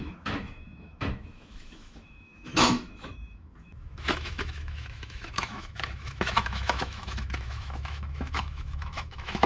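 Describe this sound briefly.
Paper crinkling and rustling as a sheet is folded into a funnel, with many sharp crackles over a low steady hum.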